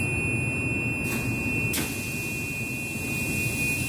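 Light-rail car's door-warning buzzer: one steady high beep lasting about four seconds over the low rumble of the train, cut off by a loud thud as the sliding doors shut.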